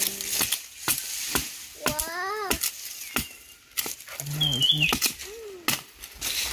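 Knife chopping on a wooden board: irregular sharp knocks, about one or two a second. About one and a half seconds in, a cat meows once, its pitch rising and then falling.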